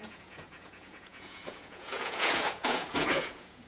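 Hurried packing of a suitcase: a rustle of clothes and handling about halfway through, with two sharp knocks close together just after.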